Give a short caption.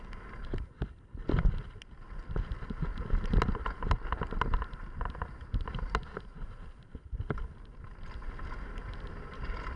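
Downhill mountain bike riding fast over a dirt and gravel trail: steady tyre noise and rattling from the bike, broken by repeated sharp thumps and knocks from bumps and landings.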